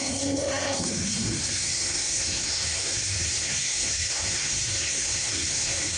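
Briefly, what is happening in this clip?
Steady rushing hiss of air from a running blower, such as a laser cutting machine's fan.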